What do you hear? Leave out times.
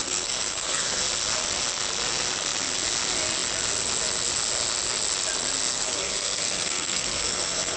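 Electric arc welding on sheet metal: the arc runs as a steady, loud hiss.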